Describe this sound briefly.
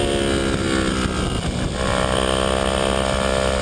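Kawasaki Ninja 650R's parallel-twin engine running hard on track.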